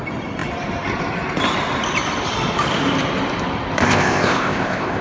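Badminton rackets hitting a shuttlecock during a rally: sharp hits about one and a half seconds in and a louder one about four seconds in, echoing in a large hall.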